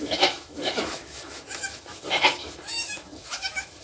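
Newborn Nigerian Dwarf goat kids giving a few short, faint, high-pitched bleats, among soft rustling in the straw bedding as the doe moves over them.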